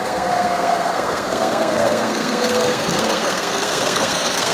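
Electric model train running on its track: a steady motor whir and rolling wheel noise, with a faint tone wavering up and down in pitch over it.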